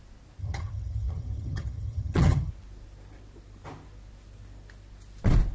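Handling noise on a handheld camera's microphone: a few faint clicks and two sharp knocks, about three seconds apart.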